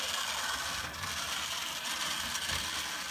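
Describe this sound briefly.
Vintage battery-operated tin toy train running along its tin track: a steady mechanical rattle of its small motor, gears and tin wheels, with a few sharp clicks.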